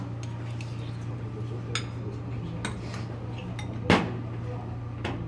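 Two metal spoons clinking and scraping against a small glass bowl while a tuna mixture is shaped into quenelles: about five sharp clinks, the loudest about three and a half seconds in, over a steady low hum.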